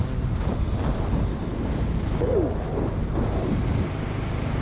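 Wind buffeting the microphone: a steady, dense low rumble with hiss above it.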